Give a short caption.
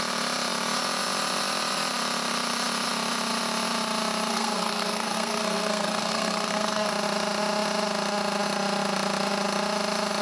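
Cold .28-size nitro engine of an HPI Pulse 4.6 RC car being pull-started after months without use: a quick series of short pulls on the recoil starter.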